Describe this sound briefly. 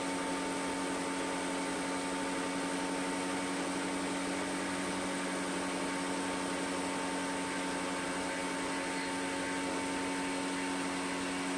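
An electric power tool running loudly and steadily.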